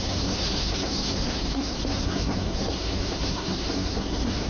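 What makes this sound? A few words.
steam train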